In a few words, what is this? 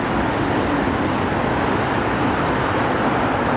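jet aircraft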